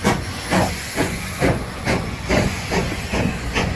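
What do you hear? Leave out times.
Steam locomotive starting a train. It gives bursts of steam hiss and one short, loud whistle toot.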